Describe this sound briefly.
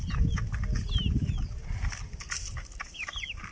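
Country chickens feeding: chicks peeping in many quick falling chirps almost without pause, with hens clucking among them.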